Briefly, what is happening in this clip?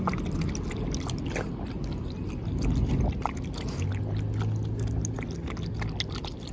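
A Shiba Inu lapping water from a stainless steel bowl: a long run of quick, wet laps against the water and the metal.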